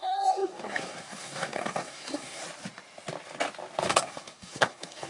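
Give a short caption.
Cardboard parcel being opened by hand: scattered rustles, scrapes and taps of the box flaps and packing.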